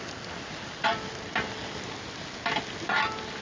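A metal spatula scraping and clinking against a large metal pot while stirring sliced shallots and green chillies as they fry, five sharp strokes at uneven intervals. Under them runs a steady faint sizzle.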